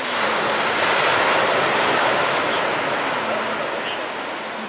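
Sea surf breaking on the shore: one wash of wave noise that swells in under a second and slowly fades away.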